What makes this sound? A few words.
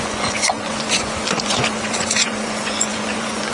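fishing reel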